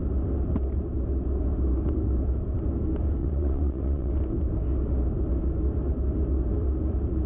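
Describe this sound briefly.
Steady wind buffeting and road rumble on the microphone of a camera moving along a wet asphalt road, a deep, even rumble that does not change.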